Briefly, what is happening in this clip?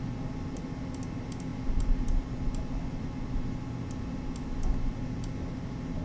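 Computer mouse clicking at uneven intervals, a dozen or so short, sharp clicks, over a steady low hum and hiss.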